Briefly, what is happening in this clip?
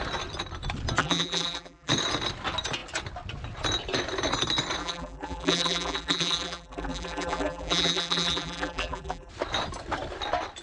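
Empty glass bottles clinking and clattering against one another as gloved hands dig through a bin packed with them: a dense, uneven run of quick glassy knocks.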